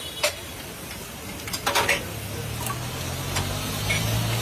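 Low, steady engine rumble of road traffic that grows louder toward the end, with a few sharp metallic clicks from steel utensils at a street griddle.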